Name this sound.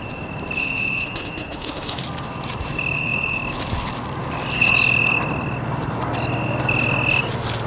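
shrew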